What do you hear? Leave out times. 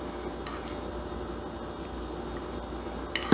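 Metal fork clinking and scraping against a plate as shepherd's pie is scooped up, in about five sharp clicks.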